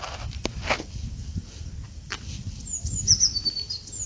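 A songbird singing: a short phrase of high whistled notes stepping down in pitch, heard twice in the second half, over a low rumble and a few faint clicks.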